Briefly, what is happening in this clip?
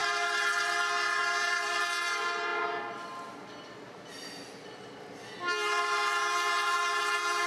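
Diesel locomotive MKT 142 sounding its multi-tone air horn in three long blasts as it nears a grade crossing.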